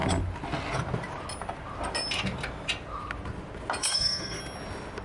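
Metal tools and fittings clinking and knocking as a refrigeration unit is worked loose, scattered single knocks with two bright, ringing metallic clinks in the second half.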